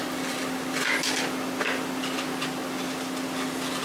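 Scissors snipping through thin coloured cardboard: three short crisp snips in the first two seconds, then quieter cutting, over a faint steady low hum.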